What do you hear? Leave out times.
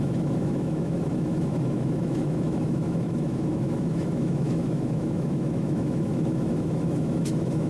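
Steady cabin noise inside a Boeing 777-300ER airliner in flight: its GE90 engines and the airflow over the fuselage heard from a window seat as an even, low drone. A faint steady tone rides on it, with a couple of faint clicks.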